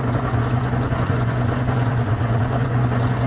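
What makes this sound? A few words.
boat motor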